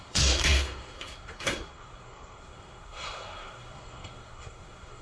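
A loud bang, then a second one and three lighter knocks within about a second and a half, like a door banging. A faint exhale follows near the middle.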